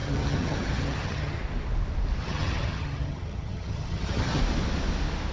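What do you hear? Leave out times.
Small waves breaking and washing up a sandy beach, the hiss of the surf swelling and fading several times, over a steady low rumble of wind on the microphone.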